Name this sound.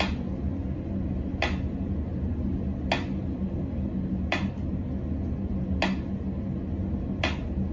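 metronome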